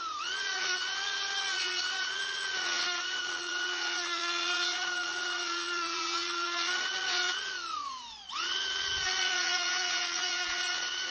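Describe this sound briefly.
Hand-held rotary tool grinding pine knot wood with a small ball burr: a steady high motor whine that sags briefly in pitch a couple of times.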